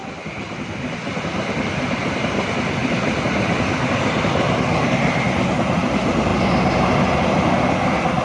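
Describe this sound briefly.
Passenger train approaching and passing, growing steadily louder.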